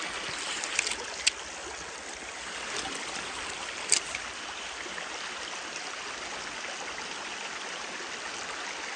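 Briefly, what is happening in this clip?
Shallow river water rushing steadily over stones.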